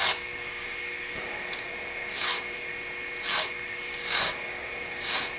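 Small hand file stroking across the end of a metal pin rod on a straight razor, taking it down to a flat, smooth surface just proud of the washer before the pin is peened. About five separate strokes roughly a second apart, with a couple of light clicks between them.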